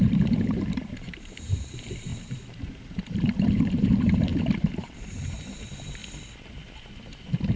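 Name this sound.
scuba regulator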